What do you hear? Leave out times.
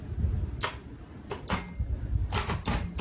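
1948 Remington Rand De Luxe Model 5 portable typewriter being typed on. A few separate clacks of the mechanism come first.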